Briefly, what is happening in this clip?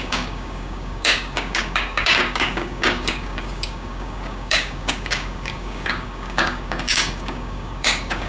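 Hand ratchet and click-type torque wrench clicking in short, irregular runs as bolts are run down and torqued.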